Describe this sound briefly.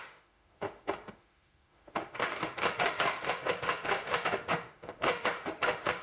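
Silicone soap mold of freshly poured soap rapped repeatedly on a metal tray to settle it.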